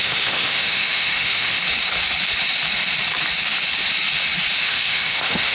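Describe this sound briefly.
Frozen hamburger patties sizzling steadily on a cast-iron griddle over a campfire, with a few faint crackles from the fire.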